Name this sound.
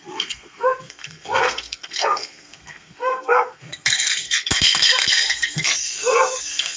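spray paint can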